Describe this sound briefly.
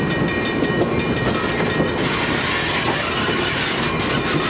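Passenger coaches of a steam-hauled train rolling past close by: a steady rumble of steel wheels on rail with some clickety-clack, and thin squealing tones held over it.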